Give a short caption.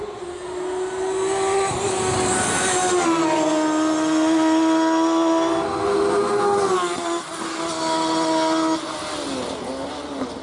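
Hillclimb race car engine at full throttle as the car passes.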